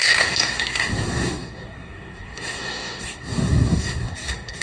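Aerosol can of matte black spray paint: a loud hissing, rattling burst in the first half second, then quieter knocks and a few short clicks as the can is handled.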